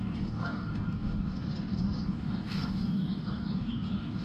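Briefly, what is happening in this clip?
Birds calling outdoors.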